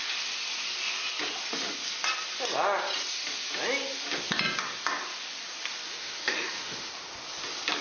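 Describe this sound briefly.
Spring roll filling of pork mince, shredded cabbage, carrot and glass noodles sizzling in a metal wok over a gas flame, with water just added to the pan. A metal spatula scrapes and clinks against the wok as the filling is stirred.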